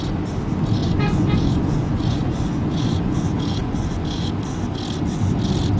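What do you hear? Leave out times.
Road noise inside a moving car, a steady low rumble.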